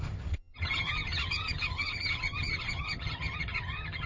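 Several variable oystercatchers calling over one another with rapid, warbling high piping, a squabbling family group. It starts abruptly just under half a second in, after a low wind-like rumble.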